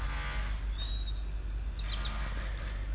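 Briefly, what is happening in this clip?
Outdoor ambience of small birds chirping in short, high calls over a steady low rumble.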